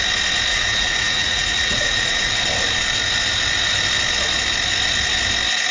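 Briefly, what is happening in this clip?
CNC-converted benchtop milling machine cutting metal with a 3/8-inch end mill at about 3,100 RPM on a light finishing pass: a steady high-pitched whine over the hiss of the cut.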